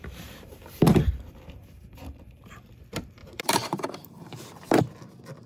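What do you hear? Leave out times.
Screwdriver prying at a fitting in an RV breaker panel: scraping with a series of sharp clicks and knocks.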